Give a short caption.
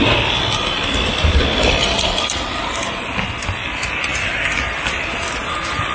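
H0 model train carrying a camera, running along the track: a steady high motor whine with small wheels clicking and rattling over rail joints and points.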